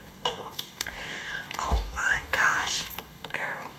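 Close-up chewing and mouth sounds of someone eating battered, deep-fried food, with scattered soft clicks and a low thump about halfway through.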